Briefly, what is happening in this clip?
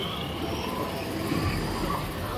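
Chirping, frog-like creature calls from an attraction's recorded rainforest soundscape, repeating over a steady background hiss.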